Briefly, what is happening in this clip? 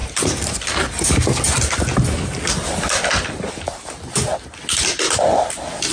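Dalmatian puppies playing and scuffling: irregular clicks, scrapes and small knocks of claws and paws on a tiled floor and rug, with the odd small puppy noise.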